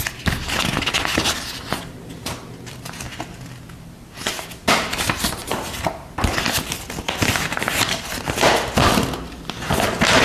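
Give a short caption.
Paper instruction leaflet rustling and crinkling as it is unfolded and handled, with scattered sharp clicks from small parts being handled.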